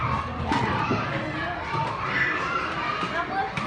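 A roomful of young children talking at once, many small voices overlapping into an indistinct chatter.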